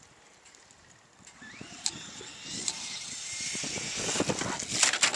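Traxxas Slash 4x4 RC truck's brushless electric motor whining as it accelerates, with a short rising whine about one and a half seconds in, and tyres rasping on asphalt. It grows louder as the truck approaches, with sharp knocks in the last second or two.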